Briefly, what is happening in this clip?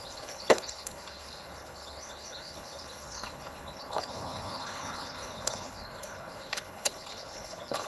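Scattered sharp metallic clicks and taps of a ratchet and socket working the front brake caliper bolts loose on a Kawasaki ZX6R, about nine in all. Birds chirp steadily in the background.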